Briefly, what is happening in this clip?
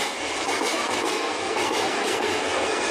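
Container freight train behind a GB Railfreight Class 66 diesel locomotive passing close at speed.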